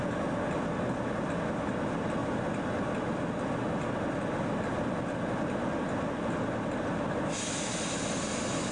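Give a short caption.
Freight train running past at close range: steady rumble of the locomotive and wagons on the rails.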